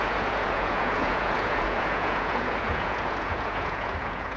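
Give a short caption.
Audience applauding steadily.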